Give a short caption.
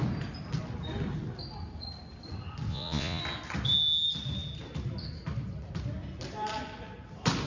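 Echoing volleyball thuds in a gym hall, from the ball being struck and bouncing on the hardwood floor.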